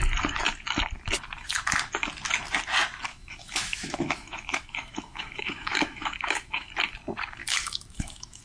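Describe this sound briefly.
Close-miked chewing of crispy yangnyeom (sauce-coated) fried chicken: crunchy bites and wet, crackly mouth sounds in a dense run.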